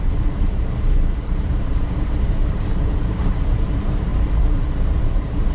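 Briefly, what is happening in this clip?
Cab of a P865 light rail car running along the track.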